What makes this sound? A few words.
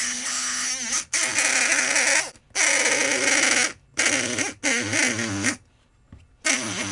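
electric lockpick gun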